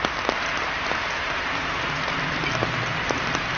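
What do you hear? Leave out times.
Steady rain falling, with many scattered ticks of drops landing.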